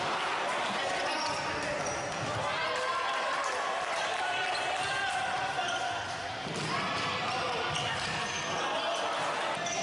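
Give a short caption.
Live futsal in a sports hall: players shouting and spectators' voices echoing, with the thuds of the ball being kicked and bounced on the wooden floor throughout.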